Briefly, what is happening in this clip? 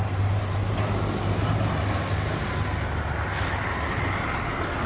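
Diesel truck engine running as a semi truck passes close.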